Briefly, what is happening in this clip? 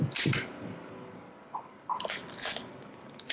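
Paper rustling and crinkling as a rolled paper tube is handled: scattered short crackles.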